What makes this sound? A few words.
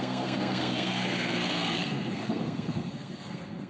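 UTV engine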